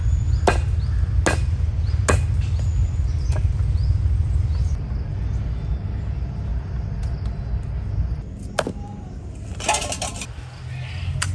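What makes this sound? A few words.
mallet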